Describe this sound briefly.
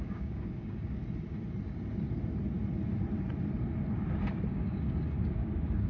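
Boeing 757-200 cabin noise on descent.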